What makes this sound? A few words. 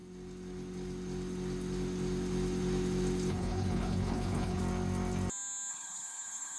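CNC machine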